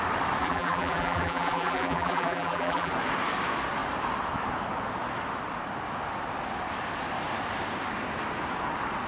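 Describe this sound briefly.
A steady, loud outdoor roar: jet engines of a Boeing 787 airliner on final approach mixed with road traffic, and strong wind buffeting the microphone.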